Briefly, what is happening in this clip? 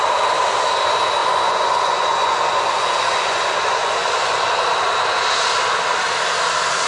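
Boeing 737-800 jet engines (CFM56-7B turbofans) running steadily as the airliner taxis past, a jet rush with a steady whine.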